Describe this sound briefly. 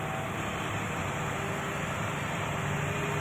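Komatsu HD465-7 dump truck's diesel engine pulling the truck away at low speed, its revs climbing steadily from just above idle to about 1,700 rpm.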